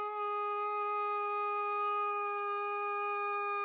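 A man's voice holding one long, loud, dead-steady yelled note, a drawn-out ballpark fan's cheer, which breaks into sliding pitch just after it ends.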